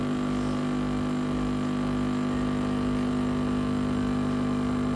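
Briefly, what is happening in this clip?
Krups Dolce Gusto capsule machine's vibratory pump buzzing steadily as it pushes clean water through the machine, flushing out the vinegar and loosened scale after descaling.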